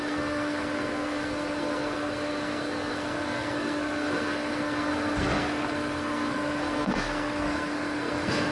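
Steady low hum with a hiss, broken by a few light knocks about five and a half, seven and eight and a half seconds in, while motor oil is poured from a plastic jug through a funnel into an engine.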